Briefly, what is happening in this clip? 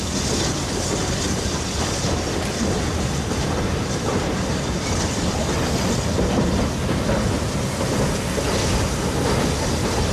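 BR Standard Class 2 2-6-0 steam locomotive No. 78018 passing with a train, its exhaust beating rhythmically with steam hissing.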